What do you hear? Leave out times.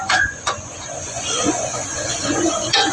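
Sharp clinks and knocks of cookware: a stainless steel pot lid and a wooden spoon striking the pot.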